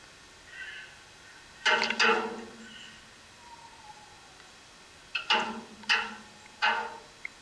Lithuania, Vilnius, rain drops on metal
some kind of metallic watchtower and rain on it...recorded with contact mics
6 November 2012, 12:50